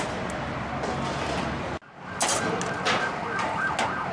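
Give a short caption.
Steel kebab skewers clanking and clinking as they are pulled out of grilled chicken and stacked.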